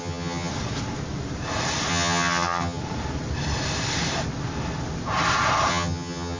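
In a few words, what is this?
breath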